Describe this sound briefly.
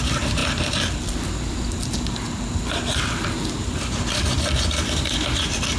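Fillet knife sawing through a raw flounder fillet against a wooden cutting board.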